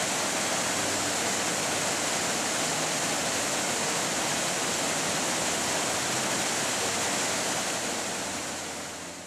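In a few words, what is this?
waterfall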